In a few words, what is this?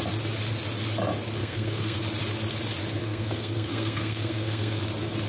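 frying food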